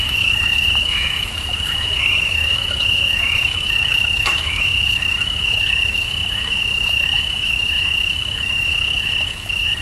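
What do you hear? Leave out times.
Night chorus of crickets chirping steadily at a high pitch.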